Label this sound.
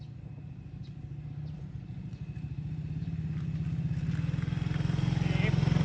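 motor vehicle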